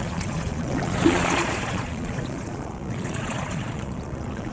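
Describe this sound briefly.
River water lapping and splashing at the shore in uneven swells.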